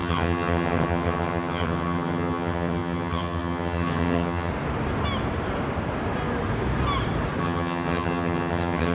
recorded with KORG MR-2, seagulls